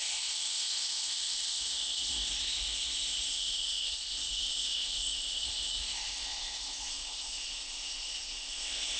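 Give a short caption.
Small steel rifle parts clinking and knocking as they are handled and set down.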